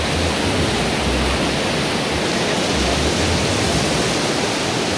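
Surf breaking and washing up a sandy beach, a steady rush of waves, with wind buffeting the microphone in low rumbles.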